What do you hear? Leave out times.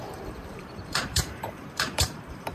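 Metal spoons clinking against glass and china dishes.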